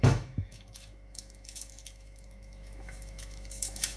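A wooden spoon knocks against a metal cooking pot: one loud knock, a smaller one just after, and a few light clicks near the end.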